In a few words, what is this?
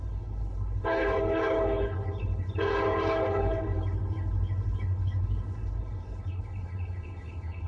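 locomotive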